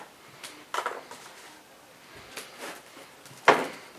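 Plastic bottles being handled: a string of knocks and clicks from a plastic flask and a large plastic jug of distilled water, the loudest knock about three and a half seconds in.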